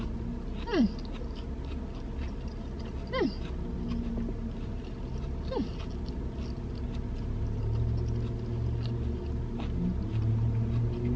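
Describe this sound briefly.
A person chewing a mouthful of chicken sandwich, faint small mouth clicks over a steady low hum inside a car.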